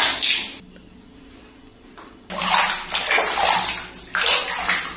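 Water splashing and sloshing in a plastic bathtub as a monkey moves its feet about in it, in three separate bursts.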